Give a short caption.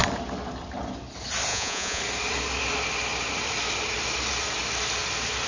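Garden hose spray nozzle spraying water onto the metal floor trays and gutters of a rabbit hutch, a steady hiss.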